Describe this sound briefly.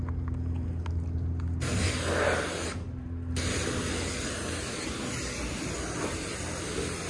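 High-pressure car-wash wand spraying soapy water against a car's body, a steady hiss.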